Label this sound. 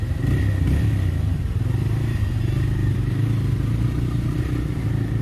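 motorcycle engine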